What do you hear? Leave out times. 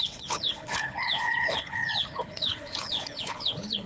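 Chickens.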